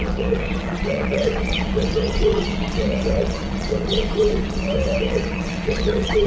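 Background nature ambience: short low hooting calls repeat about twice a second, with higher bird chirps over them and a faint steady hum beneath.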